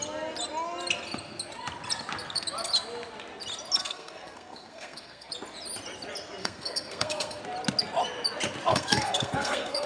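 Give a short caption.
Live basketball game sound in an echoing gym: a basketball bouncing on the hardwood court, with players and onlookers shouting and calling out throughout.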